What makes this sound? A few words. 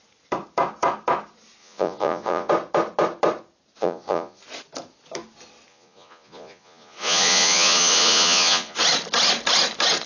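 cordless drill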